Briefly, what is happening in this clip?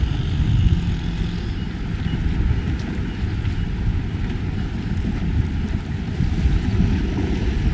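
Wind rumbling on the microphone over the wash of the sea against rocks.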